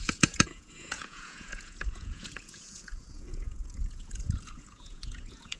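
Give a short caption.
A metal spoon scooping wet rice out of a plastic bowl and tipping it into a pot of water: wet sloshing and plopping.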